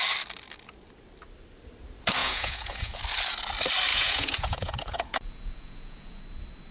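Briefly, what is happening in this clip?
Daisy Red Ryder spring-powered BB gun firing at plastic Easter eggs in snow.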